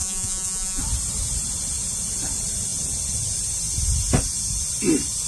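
Steady high hiss of a summer insect chorus, with wind rumbling on the microphone. Near the end a short click and, just after it, a brief low murmur.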